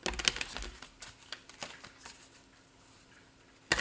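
A deck of tarot cards shuffled by hand, a rapid rattle of cards slapping together. It comes in two bursts, about a quarter second in and again near the end, with a few single clicks between.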